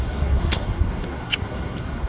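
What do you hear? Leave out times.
People chewing and biting food close to the microphone, with scattered small clicks and a low steady rumble underneath.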